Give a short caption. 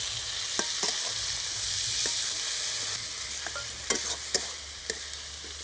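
Food sizzling in hot oil in a steel kadai, with a metal spatula scraping and clinking against the pan as it is stirred.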